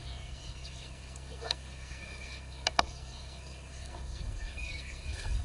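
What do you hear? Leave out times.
Outdoor ambience by the water: scattered small bird chirps over a steady low hum, with a few sharp clicks.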